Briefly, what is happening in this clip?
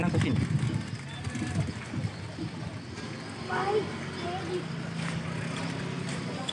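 Children's voices talking and calling out while riding bicycles, with scattered short clicks and rattles from the bikes.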